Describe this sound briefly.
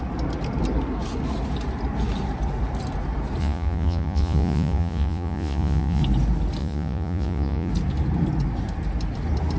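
Chewing and eating sounds.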